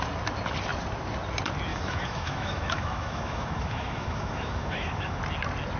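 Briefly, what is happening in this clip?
A disc golf putt striking the chains of a disc golf basket.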